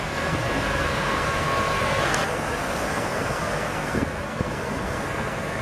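Wind rushing across an open cruise-ship deck and buffeting the microphone, over the wash of a rough sea, a little stronger in the first couple of seconds. A faint steady whine from the ship's machinery runs beneath it.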